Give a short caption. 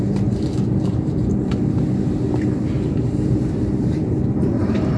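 A steady low mechanical hum throughout.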